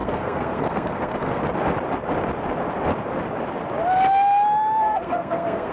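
Strong wind buffeting a phone's microphone, with a rushing roar and repeated thumps. About four seconds in a loud, high held tone starts; after about a second it drops lower and goes on to the end.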